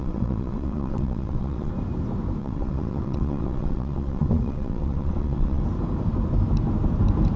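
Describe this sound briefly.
Road and engine noise inside a car's cabin at highway speed.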